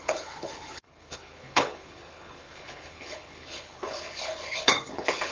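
Wooden spatula stirring and scraping a butter-and-flour roux around a nonstick frying pan, with repeated light knocks against the pan and a faint sizzle as the flour roasts. The sound cuts out briefly about a second in.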